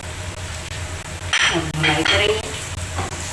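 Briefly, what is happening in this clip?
Ground spices tipped into hot oil and ginger-garlic paste in a nonstick frying pan.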